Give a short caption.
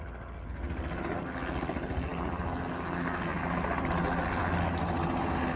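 Red two-bladed light helicopter flying by.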